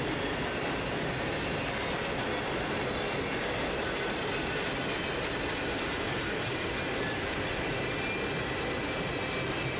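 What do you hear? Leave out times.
Norfolk Southern coal train's steel hopper cars rolling past close by: a steady, continuous rumble and clatter of wheels on rail.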